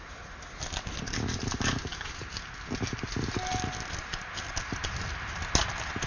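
Foil wrapper of a trading-card pack being torn open and crinkled by hand: faint crackling and tearing, with a few sharper crackles near the end.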